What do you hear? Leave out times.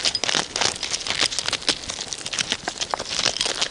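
Dried maize kernels being scraped off a cob with an old spoon-like hand tool: a quick, irregular run of faint crackling clicks as the kernels snap loose and fall onto a pile of kernels.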